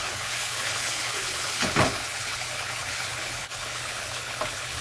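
Beef and onions sizzling steadily in a frying pan in their soy-and-vinegar sauce as a wooden spatula stirs them, with one sharp knock about two seconds in, over a low steady hum.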